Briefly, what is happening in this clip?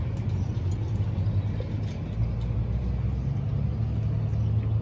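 Low, steady rumble of city street traffic that swells and eases.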